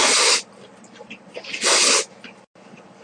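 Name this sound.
noodle slurping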